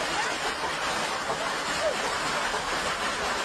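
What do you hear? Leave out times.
Hailstorm with rain coming down hard: a loud, steady rush of pelting noise that starts suddenly and never lets up.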